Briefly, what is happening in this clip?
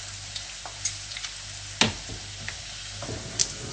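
Hot oil in a frying pan sizzling under lamb chops, with the burner just switched off. Tongs tap and scrape against the pan as the chops are lifted out.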